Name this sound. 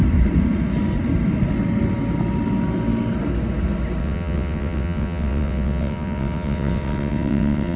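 excavator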